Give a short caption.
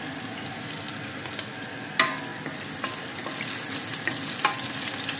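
Sliced onions sizzling in oil in a stainless steel pot over a gas burner, a steady frying hiss.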